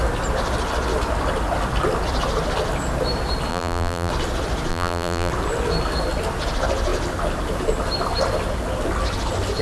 Ein Tag an meinem Fenster - 2020-03-23
23.03.2020
Die Bundesregierung erlässt eine Verordnung über vorübergehende - zunächst bis 19.04.2020 - geltende Ausgangsbeschränkungen zur Eindämmung der Verbreitung des neuartigen Coronavirus SARS-CoV-2 in Berlin.
Das Klangumfeld wird sich ändern, gewaltig.
Dies ist ein Versuch einer Dokumentation...
Tag 1
heima®t - eine klangreise durch das stauferland, helfensteiner land und die region alb-donau